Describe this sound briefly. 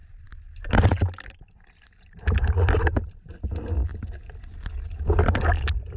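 Underwater sound heard through a camera's waterproof housing: a low rumble of water moving past the housing.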